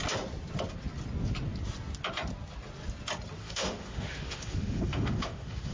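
Socket ratchet clicking in short irregular bursts as it is worked back and forth on a stuck rear U-bolt nut, over a low rumble.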